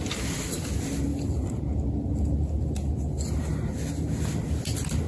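Wire being snipped with a cutting tool: a sharp snip just after the start and two quick snips close together near the end.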